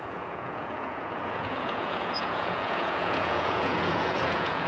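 Model train running past close by: a Santa Fe diesel locomotive's wheels rolling on the track and its motor humming, growing louder as it approaches. A couple of sharp clicks right at the start.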